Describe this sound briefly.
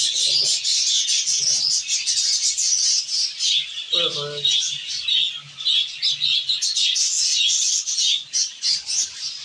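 A colony of zebra finches chirping nonstop, many short high calls overlapping.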